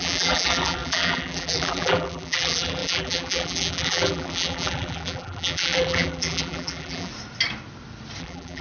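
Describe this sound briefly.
Cockatoos moving about on wooden perches and stands.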